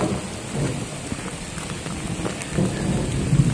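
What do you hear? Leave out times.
Rain pattering on a plastic bag wrapped over the recording phone, with many separate drops ticking sharply on the plastic. A low, uneven rumble runs underneath.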